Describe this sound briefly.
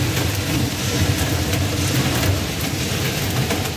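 Steady din of palm kernel plant machinery: palm nuts pouring down a metal chute and a screw conveyor turning in its trough.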